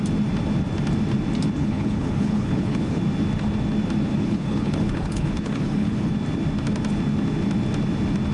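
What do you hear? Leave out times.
Cabin noise of a Boeing 777-200 taxiing on the ground with its jet engines at idle: a steady low hum and rumble with a faint, thin high whine over it.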